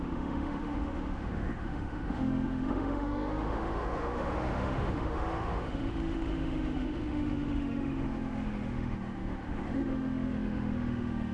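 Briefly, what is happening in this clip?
A sport motorcycle's engine ridden through traffic, its note climbing and falling several times as the throttle is opened and closed and gears are changed, over a steady rush of wind on the microphone.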